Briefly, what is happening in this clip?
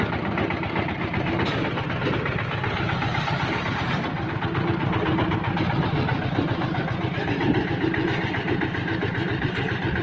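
Single-cylinder diesel engine running steadily, driving the winch of a tipping concrete-bucket hoist on a trial run.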